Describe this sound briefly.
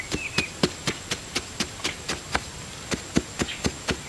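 Machete blade chopping into packed sandy soil.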